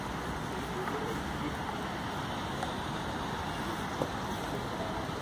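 Steady outdoor ambience: a low, even rumble of distant city traffic with faint far-off voices.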